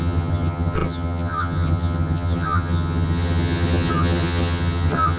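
Outdoor ambience: a bird chirps four times at roughly one-second spacing over a steady high insect buzz and low rumble. About a second in there is a single sharp click from the plastic trim tool prying at the car's door panel.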